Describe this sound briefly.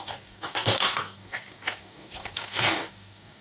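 Small clear plastic display case clicking and rattling in the hand.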